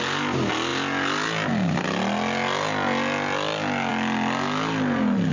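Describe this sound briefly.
Lifted ATV engine revving hard as the quad churns through a deep mud hole, its pitch repeatedly dropping and climbing again as the throttle is worked.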